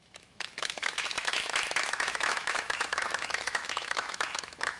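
Audience applauding: many hands clapping, starting about half a second in and thinning out near the end.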